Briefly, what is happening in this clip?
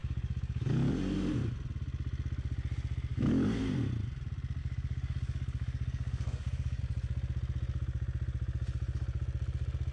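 Enduro dirt bike engine idling steadily.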